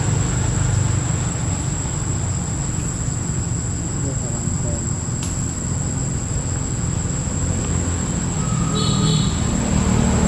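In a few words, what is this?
insects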